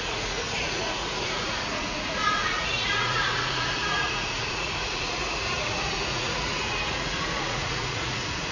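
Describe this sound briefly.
Hand-held hair dryer blowing steadily, drying a short buzz cut.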